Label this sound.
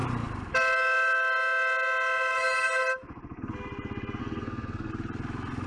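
vehicle horn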